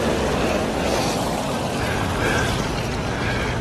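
Steady outdoor background rush, an even noise with no distinct events, with faint far-off sounds, perhaps voices, coming and going over it.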